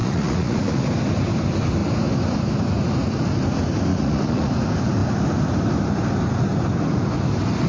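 Waterfall: white water cascading over rocks, a steady unbroken rush.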